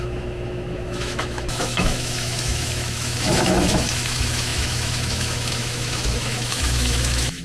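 Food sizzling in a hot pan, a steady crackling hiss that swells briefly in the middle and cuts off suddenly about seven and a half seconds in.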